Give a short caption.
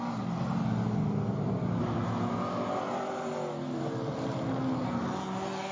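Several performance cars running hard on a racetrack, engines revving and passing one after another, their pitch sweeping up and down as each goes by.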